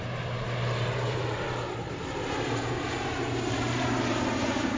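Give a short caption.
C-130J-30 Super Hercules flying a low pass on its four Rolls-Royce AE 2100 turboprops with six-bladed propellers.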